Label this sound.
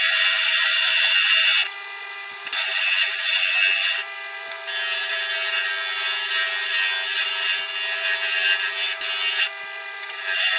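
wood lathe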